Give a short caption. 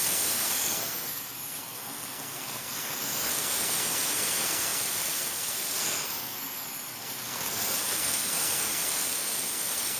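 Jets-Munt Merlin M100 model turbojet engine running on a test stand, throttled up and down several times. Each time a high whine rises and falls with the rotor speed over a loud rush of exhaust. At the top it turns about 110,000 to 115,000 rpm for roughly 20 lbf of thrust.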